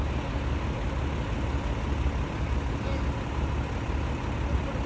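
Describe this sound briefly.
Heavy diesel vehicles idling in street traffic: a steady low engine rumble with a steady whine held throughout.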